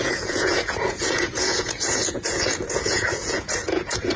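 Close-miked eating sounds: a spicy chicken foot slurped into the mouth and chewed, with many quick wet smacks and clicks.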